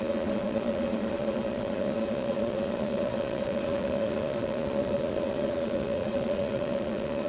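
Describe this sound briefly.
Airbus A320neo's jet engines running steadily at low power, a strong steady mid-pitched tone over a hiss.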